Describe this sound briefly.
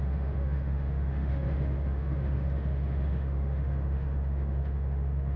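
A Volvo FH12 truck's diesel engine drones steadily while driving, with the road noise swelling in a tunnel.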